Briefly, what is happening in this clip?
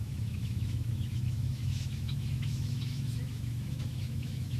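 A large flock of purple martins chirping as it gathers to roost: a dense scatter of short, high calls, over a steady low rumble.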